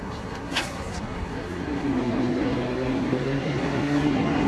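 An approaching engine: a steady droning hum that sets in about two seconds in and grows louder as it nears. A short sharp click sounds about a second in.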